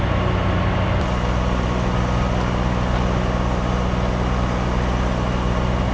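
Fire engine's engine idling with a steady low hum. The pitch of the hum shifts slightly about a second in and again near the end.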